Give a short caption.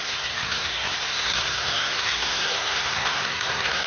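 HO scale model train running on the track.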